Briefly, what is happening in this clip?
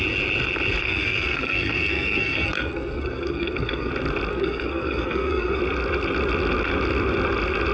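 Wind rushing over the microphone and tyre noise on asphalt from a road bike riding at speed: a steady rush with a low rumble underneath.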